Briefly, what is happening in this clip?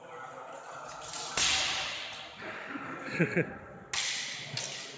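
Steel cut-and-thrust sword blades clashing in a sparring bout: many sharp, ringing strikes scattered unevenly through, some in quick clusters, over background voices.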